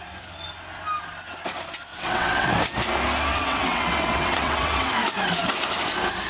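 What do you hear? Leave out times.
Peterbilt natural-gas garbage truck working its Amrep automated side-loader arm. The engine revs up and down again and again to drive the hydraulics, with a whine that rises and falls in pitch as the arm grabs, lifts and dumps carts.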